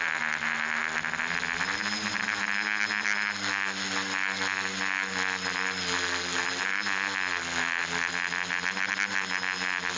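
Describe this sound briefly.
Tricopter's three electric motors and propellers whining, the pitch swooping up and down as the throttle changes.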